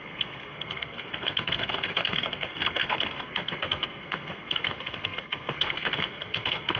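Typing on a computer keyboard, picked up by the presenter's microphone: one click about half a second in, then a quick, irregular run of key clicks that goes on until just before the end.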